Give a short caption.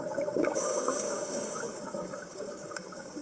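Scuba diver breathing through a regulator underwater.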